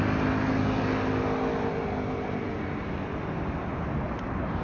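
City street traffic: cars going by in a steady wash of road noise, with one vehicle's engine hum standing out for the first three seconds or so before fading.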